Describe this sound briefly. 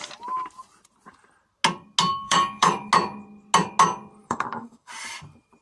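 Brake pads and caliper hardware being handled and seated into a disc brake caliper carrier.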